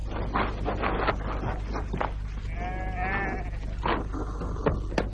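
A sheep bleats once, a wavering call about two and a half seconds in, among scattered light knocks.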